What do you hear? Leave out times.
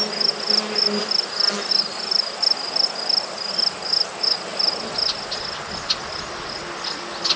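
Insects chirping in an even, rapid train of high-pitched pulses.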